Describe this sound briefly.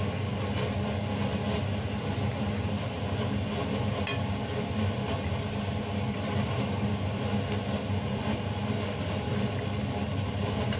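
A machine's steady low hum runs throughout. Now and then a metal fork and spoon clink lightly against a stainless steel pot.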